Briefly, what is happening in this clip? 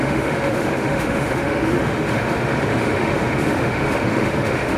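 Running noise heard inside a DB Regional Express train at steady speed: a continuous rumble of wheels on rails, with a faint steady whine above it.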